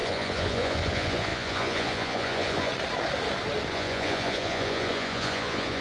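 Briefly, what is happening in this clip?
Muddy floodwater flowing through a flooded lane: a steady rush of moving water.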